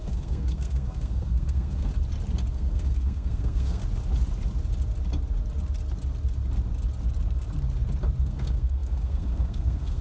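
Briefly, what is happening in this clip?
A vehicle driving slowly along a gravel forest road: a steady low engine and tyre rumble, with scattered small ticks.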